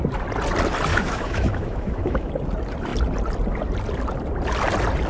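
Underwater water ambience: a soft, steady watery rush and gurgle that swells about a second in and again near the end.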